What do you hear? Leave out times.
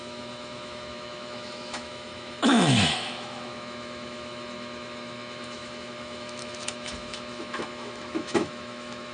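Steady electrical hum with scattered faint clicks and taps of handling.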